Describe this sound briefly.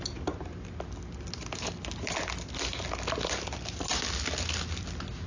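A Funko Mystery Mini blind box being opened by hand.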